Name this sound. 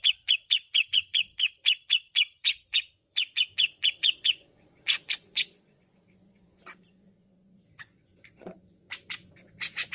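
bulbul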